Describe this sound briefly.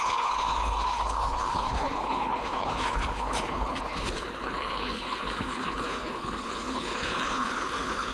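Drink pouring from an aluminium can into a stainless steel cup, a steady splashing stream that slowly eases off.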